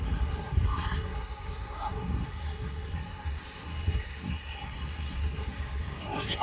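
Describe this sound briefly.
Wind buffeting the microphone in a low rumble, with shouting voices on a football pitch.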